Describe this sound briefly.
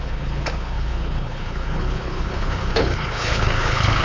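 Toyota Innova's 2KD 2.5-litre four-cylinder turbodiesel idling steadily.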